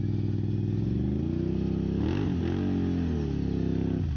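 Quad ATV engine running hard under throttle, its revs surging and wavering about halfway through and then dipping sharply near the end, as the wheels spin on a steep dirt slope.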